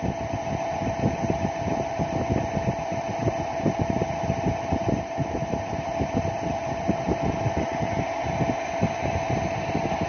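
Steady mechanical drone with a constant whine over an uneven low rumble.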